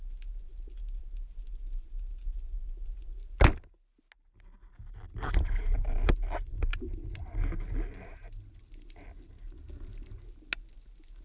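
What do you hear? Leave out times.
Band-powered speargun fired underwater, heard through an action camera's housing.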